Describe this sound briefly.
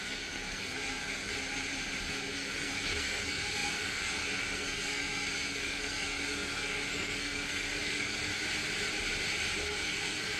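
Snowmobile engine running at cruising speed along a snow trail, with a steady rush of noise.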